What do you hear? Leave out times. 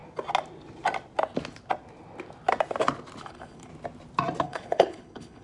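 Hard plastic snow-globe parts clicking and knocking as a clear dome and its base are handled and fitted together: an irregular string of sharp taps.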